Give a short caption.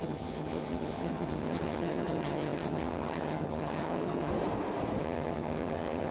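Passenger train cars rolling along the track, heard from an open carriage window: a steady rumble of wheels on rails, with a high-pitched squeal of wheels rounding a curve that comes and goes.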